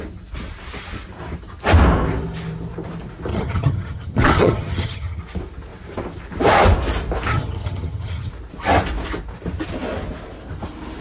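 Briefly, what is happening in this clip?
Dometic RV absorption refrigerator being worked loose and slid out of its cabinet opening: a series of separate knocks and bumps.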